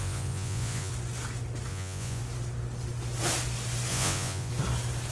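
A few soft, brief rustles over a steady low hum.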